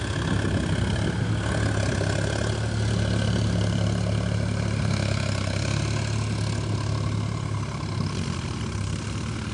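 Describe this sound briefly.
Diesel tractor engine running steadily under load while the tractor works a flooded paddy field with a rear rotary tiller.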